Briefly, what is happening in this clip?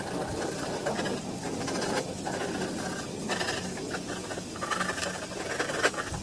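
Light rustling and scraping with scattered small clicks, from hands and a rag working over the garden tractor's frame and engine.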